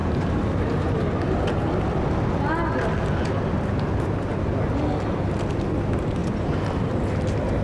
ambient sounds in the Hofburg courtyard